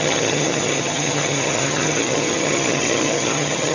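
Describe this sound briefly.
Puffed rice (muri) making machine running steadily: a loud, constant mechanical rushing noise with a faint whine in it, while puffed rice pours from its outlet.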